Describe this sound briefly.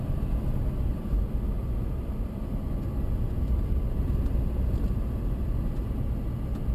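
Vehicle driving on a gravel road: a steady engine drone over a continuous rumble of tyres on gravel.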